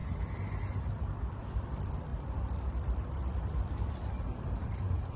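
Spinning reel being cranked against a hooked fish, its gears whirring and rattling, over a steady low rumble.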